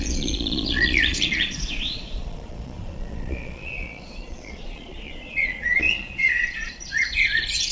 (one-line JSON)
{"title": "Mont-Saint-Guibert, Belgique - Blackbird", "date": "2016-05-26 20:40:00", "description": "In the cemetery of Mont-Saint-Guibert, a blackbird is giving a beautiful concert. Trains are omnipresent near everywhere in this small city.", "latitude": "50.64", "longitude": "4.61", "altitude": "81", "timezone": "Europe/Brussels"}